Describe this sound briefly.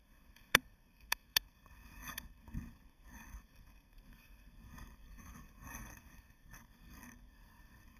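Ice axe picks and crampon points striking into waterfall ice.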